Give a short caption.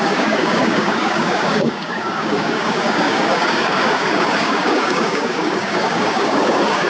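Rough, choppy inlet water rushing and splashing as boats cut through the waves, a steady wash of surf noise.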